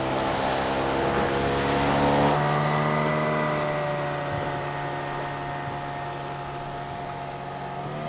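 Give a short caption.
Small outboard motor on an inflatable boat throttling up and running at speed on calm water.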